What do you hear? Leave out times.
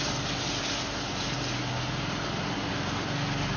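Water running from a garden hose and splashing steadily into plant pots, with a steady low hum underneath.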